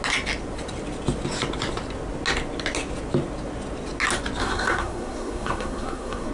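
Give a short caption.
Irregular small clicks and taps of a metal hex driver and screws against the hard plastic rear gearbox cover of a Traxxas Slash RC truck as the cover is screwed back on.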